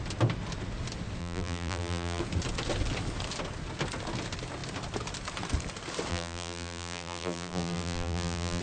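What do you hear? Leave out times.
Heavy rain and hail pelting a vehicle in a tornado's storm: a dense patter across the roof and windshield, with many sharp, irregular hits.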